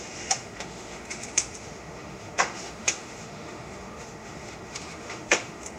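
Slime being stretched, squeezed and worked by hand, giving sharp, irregular clicks and pops, about five louder ones among smaller ticks.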